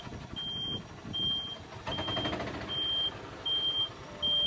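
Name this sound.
reverse beeper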